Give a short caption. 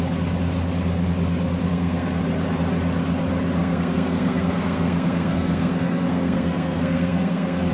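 Inboard diesel engine of a wooden abra water taxi running steadily at cruising speed, a constant low hum that does not change.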